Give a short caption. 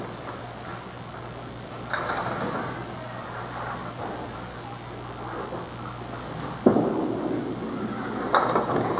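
Candlepin bowling alley sound with background chatter and scattered knocks.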